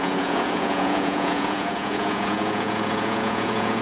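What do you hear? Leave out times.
Brahman 12 hp diesel engine running steadily, driving a JF-40 forage chopper through belts and pulleys as stalks are fed in and chopped.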